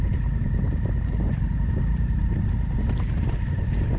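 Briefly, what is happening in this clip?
Twin-cylinder adventure motorcycle running steadily on the move, a continuous low rumble with a faint steady whine above it.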